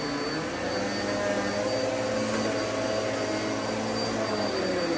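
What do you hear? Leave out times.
Upright vacuum cleaner running over carpet.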